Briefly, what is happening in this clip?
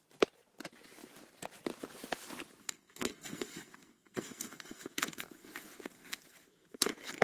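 Handling noise of a handheld phone: irregular rustling and scraping as its microphone rubs while it is carried, with scattered clicks and knocks.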